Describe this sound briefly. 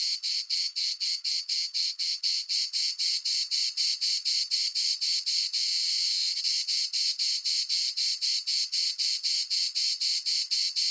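Insect chorus.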